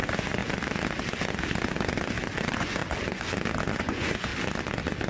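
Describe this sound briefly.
Aerial fireworks shells in a dense barrage, bursting and crackling almost without a break.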